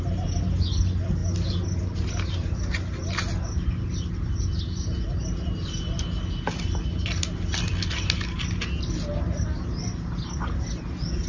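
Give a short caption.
Small birds chirping over and over, short quick chirps, above a steady low rumble.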